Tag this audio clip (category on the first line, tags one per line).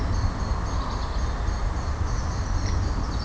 Soundscapes > Nature
meadow
soundscape
natural-soundscape
raspberry-pi
field-recording
alice-holt-forest
nature
phenological-recording